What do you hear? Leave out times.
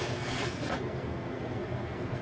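Cosori air fryer oven running at 375 with a steady hum. Over it come several sharp knocks and clatters of things handled on the counter.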